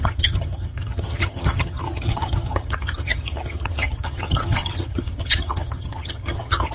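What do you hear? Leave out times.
Close-miked eating sounds: steady chewing with many sharp, irregular crunches from a mouthful of rice, spicy beef and raw petai and young jengkol beans.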